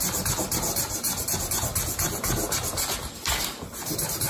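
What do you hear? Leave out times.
Felt-tip marker scribbling on paper in quick back-and-forth strokes, colouring in a shape.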